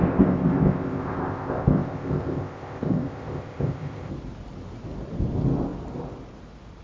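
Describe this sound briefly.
Thunderstorm with rain.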